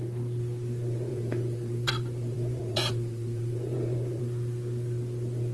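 Steady low electrical hum with a few light clicks between about one and two and a half seconds in, the last the loudest, as a plastic ruler is picked up and handled against a jewelry display.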